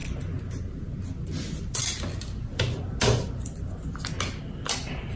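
Scissors making a few sharp snips and clicks while trimming a small candle-wick piece to size, with light handling rustle between them.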